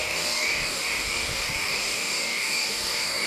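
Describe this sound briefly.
Corded handheld electric vibration massager buzzing steadily while pressed against a patient's back. Its motor whine swells and eases a little, with a few soft knocks from handling.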